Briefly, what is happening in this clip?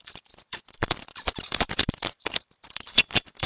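Irregular metallic clicks, clinks and knocks of hand tools and bolts as a brake caliper mount is bolted back onto a Ford F-150's front wheel hub.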